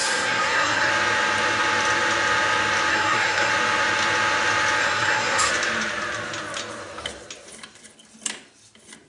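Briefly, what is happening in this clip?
Metal lathe running under power with a steady gear whine as it turns a steel workpiece in a four-jaw chuck.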